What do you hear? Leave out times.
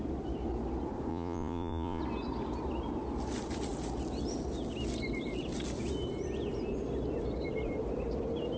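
Woodland ambience in a film soundtrack: birds chirping and calling.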